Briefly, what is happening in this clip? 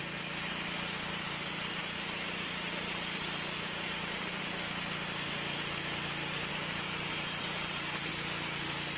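Wood-Mizer LT40 portable band sawmill sawing lengthwise through a maple log: the mill's engine running steadily under load while the band blade cuts, with a constant high hiss from the blade and sawdust.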